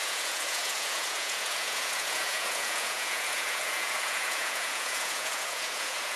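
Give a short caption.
Model trains rolling on the layout's track: a steady hissing whir with a faint high motor whine.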